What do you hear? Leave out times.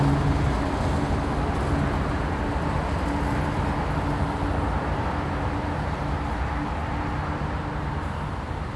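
Diesel locomotive at the rear of a loaded BNSF coal train passing and pulling away: a steady rumble of engine and wheels on the rails, with a low engine hum that fades as it recedes.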